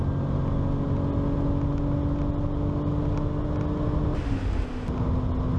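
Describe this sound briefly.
BMW E34's V12 engine under full throttle at high revs, heard from inside the cabin, pulling toward top speed.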